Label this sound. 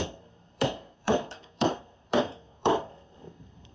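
hammer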